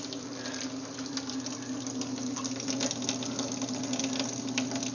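Drinking from a large plastic soda bottle: fast, faint, irregular crackling and clicking over a steady low hum.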